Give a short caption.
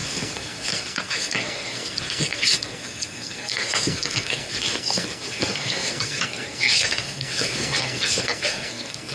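Two dogs play-wrestling, one of them a dachshund.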